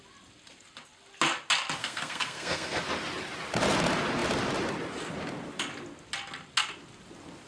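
A large white plastic bucket knocks against wet concrete and is tipped over, then rolls with a loud rumble that starts suddenly and fades over a couple of seconds, with sharper knocks of the plastic before and after. Rain falls on the concrete throughout.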